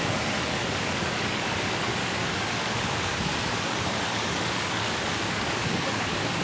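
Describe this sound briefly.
Muddy floodwater pouring over a ledge in a broad cascade: a loud, steady rush of falling water.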